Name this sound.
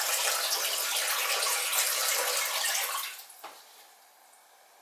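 water tap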